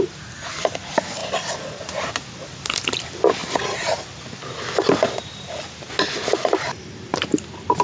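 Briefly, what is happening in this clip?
Raw brinjals being cut open with a knife.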